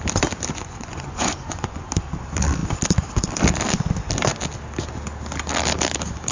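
Handling noise from a hand-held camera being carried and swung about: irregular crackling and rustling clicks.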